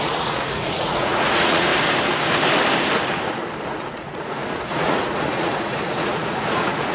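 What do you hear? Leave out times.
Heavy thunderstorm rain drumming on a car's roof and windows, heard from inside the cabin. It stays steady with two swells.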